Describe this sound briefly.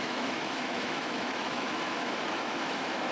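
Garaventa detachable chairlift machinery running steadily.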